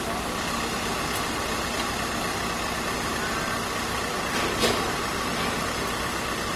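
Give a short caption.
Steady hum of vehicle engines running.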